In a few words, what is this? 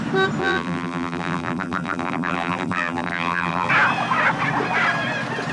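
bus horn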